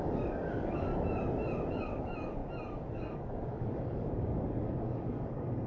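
Surf washing steadily while a gull calls in a rapid series of about a dozen short cries, roughly three a second, that stop about three seconds in. Near the end a low steady hum comes in under the surf.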